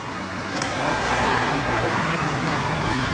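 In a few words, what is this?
car engine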